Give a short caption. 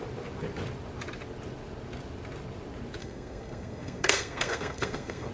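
Plastic LEGO parts clicking and rattling as the magazine is taken out of a LEGO model rifle.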